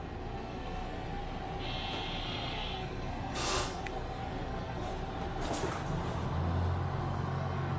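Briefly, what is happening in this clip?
Diesel railcar engine idling steadily, heard from the driver's cab.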